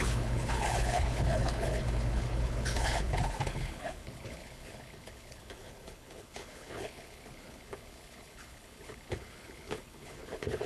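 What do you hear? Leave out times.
Hands fitting a molded vegetable-tanned leather bottom into a leather tankard: irregular rubbing, scraping and small taps of leather being handled and pressed into place.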